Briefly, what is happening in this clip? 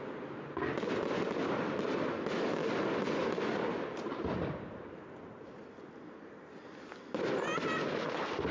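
Aerial firework shells bursting, with dense rapid crackling and bangs.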